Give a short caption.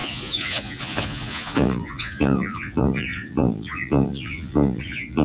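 Small birds chirping over and over, faint.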